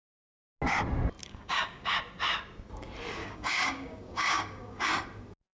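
A voice saying the pure phonics sound "h" over and over, each one a short breathy puff of air with no vowel after it; about seven puffs in all.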